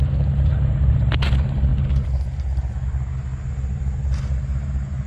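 A steady low rumble, with a metal digging tool knocking on river stones, sharply once about a second in and more faintly near the end.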